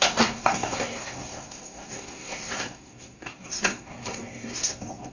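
A paper instruction leaflet being folded and handled, rustling and crinkling in uneven bursts, louder near the start and again about four and five seconds in.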